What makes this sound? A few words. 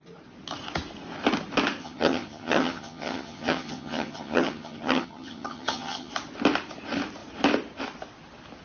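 ice chewing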